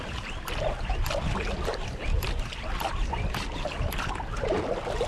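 Sea water lapping and splashing against a small boat's hull, with wind on the microphone and a few light clicks scattered through.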